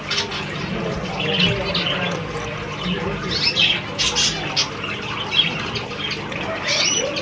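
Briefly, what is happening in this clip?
Yellow domestic canary in a cage chirping with short high calls and quick runs of notes, its wings fluttering as it hops between the perches.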